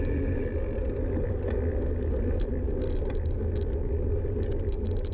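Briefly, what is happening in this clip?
A vehicle driving along a concrete road: a steady low engine and tyre rumble with scattered crackles and scrapes.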